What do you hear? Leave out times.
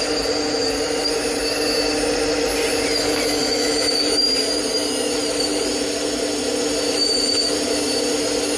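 Radio-controlled Liebherr 954 model excavator working, its motor and hydraulic pump giving a steady hum with a high whine over it and occasional low thumps.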